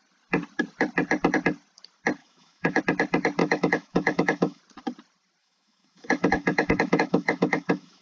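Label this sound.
computer mouse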